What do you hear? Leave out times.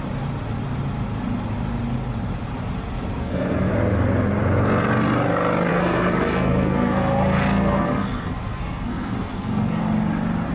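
Car engine idling, heard from inside the cabin as a steady low hum.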